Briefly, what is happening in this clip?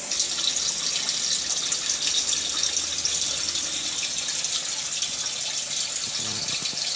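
Water splashing and trickling steadily in a turtle aquarium, with a dense patter of small drips.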